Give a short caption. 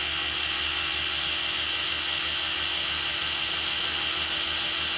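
Snap-on 14.4 V cordless electric ratchet running at full speed with no load, a steady motor whine with a high buzz.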